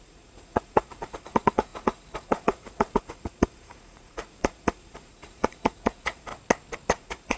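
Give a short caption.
Hatchet chopping and hewing wood held on a log.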